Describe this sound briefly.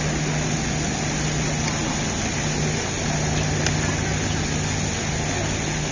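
Steady low drone of a boat engine over wind and choppy harbour water.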